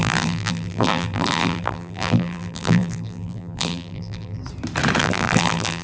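A tarot deck being shuffled by hand: irregular bursts of rapid, crackly card-on-card flicking, roughly once a second, with a longer run near the end.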